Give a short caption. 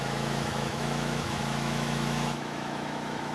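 Troy-Bilt zero-turn mower engine running on fuel squirted into the carburetor throat, burning off water-contaminated fuel left in the carb bowl.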